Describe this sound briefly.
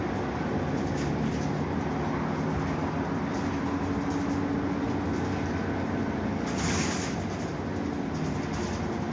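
Interior ride noise of a 2015 Gillig 29-foot hybrid bus under way: the steady drone of its Cummins ISB6.7 diesel and Allison hybrid drivetrain, with pitch that drifts up and down as it changes speed.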